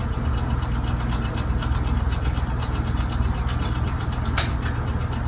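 Inexpensive quartz wall clock's movement ticking rapidly, several light ticks a second, as it advances its hands to set itself. One sharper click about four and a half seconds in.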